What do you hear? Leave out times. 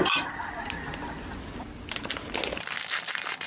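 A metal spoon clinking against a ceramic bowl a few times.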